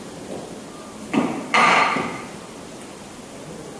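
Two knocks, the second louder with a short ringing tail: a gas burner being handled and set on the lab bench.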